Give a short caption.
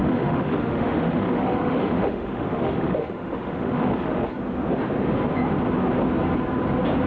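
Passenger train running, heard from inside the carriage: a steady rumble of wheels on the track with irregular clacks as the wheels pass over rail joints.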